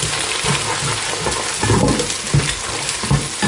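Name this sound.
frying egg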